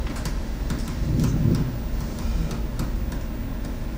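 Classroom room tone under a low steady hum, with scattered faint clicks and ticks and a soft low rustle about a third of the way in.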